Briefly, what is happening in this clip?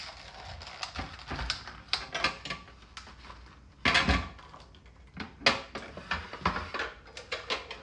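Eggs and hard clear plastic being handled: eggs lifted out of a plastic egg storage case and set back into their plastic egg pack, giving irregular light clicks and taps.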